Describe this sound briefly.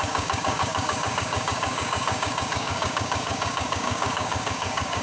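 Yanmar Bromo Pro walk-behind hand tractor's single-cylinder diesel engine running steadily with a rapid, even beat while plowing. It grows gradually louder as the tractor comes closer.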